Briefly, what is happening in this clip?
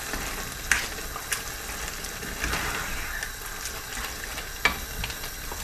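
A pan of mince, tomatoes and beans sizzling on a gas hob while a spoon stirs it, scraping and clicking against the pot.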